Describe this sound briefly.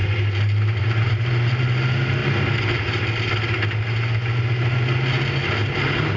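Big-block V8 dirt modified race engine running hard under racing load, heard from inside the car's open cockpit, its note easing and climbing a little through the laps.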